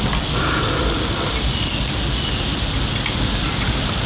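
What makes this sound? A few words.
Ethernet plug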